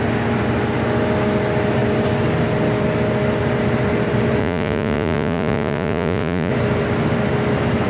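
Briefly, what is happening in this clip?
A large engine of the crane or heavy machinery running steadily at constant speed: an even hum with a low steady tone.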